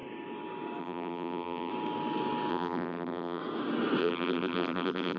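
Emergency Alert System attention signal, two steady tones sounding together (853 and 960 Hz), received on AM radio through a hiss of static; the tones cut off suddenly about three seconds in, while the static grows louder.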